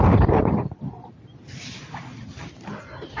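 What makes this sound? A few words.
camera handling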